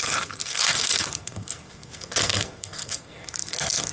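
Foil wrapper of a Topps baseball card pack being torn open and crinkled by hand, in several short bursts of crackling.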